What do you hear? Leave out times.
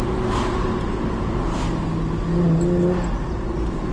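Chevrolet Camaro's engine heard from inside the cabin, pulling up through the gears of its manual gearbox.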